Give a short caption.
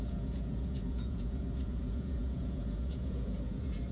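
A boat motor runs steadily with a low rumble and a few steady tones over it. Scattered light clicks and rattles come from the net gear as the salmon net and its float line come aboard over the roller.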